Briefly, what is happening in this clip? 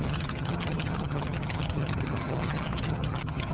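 Heavy wind noise on a kayak-mounted camera's microphone in a rain squall, with a constant spatter of rain and spray and water rushing and splashing along the kayak's hull.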